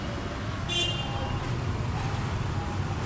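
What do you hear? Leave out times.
Road traffic running steadily, a low engine rumble under a wash of road noise.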